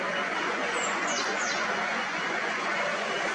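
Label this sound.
ambience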